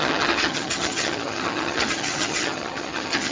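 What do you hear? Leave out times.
Millionaire direct-multiplication mechanical calculating machine: a few sharp clicks as number keys are set.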